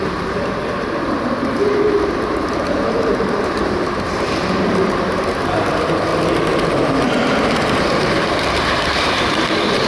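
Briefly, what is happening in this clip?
H0-scale model train, an electric locomotive with passenger coaches, running on layout track: a steady whir with wheel clatter.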